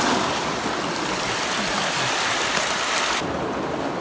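Sea surf washing on a rocky shore: a steady hiss of water, whose higher part drops away abruptly about three seconds in.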